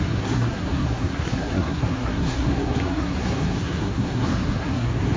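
Moving escalator running: a steady low rumble from the steps and drive, with a few faint irregular clicks.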